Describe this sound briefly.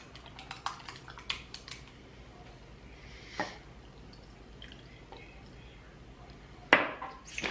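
Ice cubes clinking and cracking in a glass as cold-brew coffee concentrate is poured over them, with glasses and a glass bottle knocked and set down on the counter. The sound is a scatter of sharp clinks and knocks.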